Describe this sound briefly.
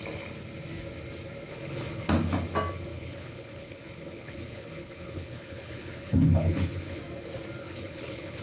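Steel ladle stirring a thick curry mixture in a metal pot, knocking and scraping against the metal.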